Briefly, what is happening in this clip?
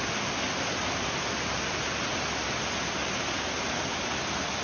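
Yoro Falls, a tall waterfall, making a steady, dense rushing hiss as it plunges onto rocks and runs down rocky cascades.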